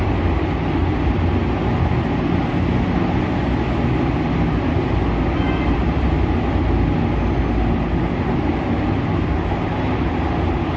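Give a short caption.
Steady rumbling background noise, heaviest in the low range, with no break.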